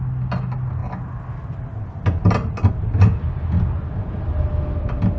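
Chrome handlebar riser clicking and knocking against the chrome aluminum top clamp plate as it is pushed and worked into the ground-out riser hole in a tight test fit, a string of sharp metallic clicks over a low steady hum.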